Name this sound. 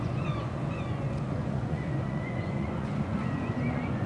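birds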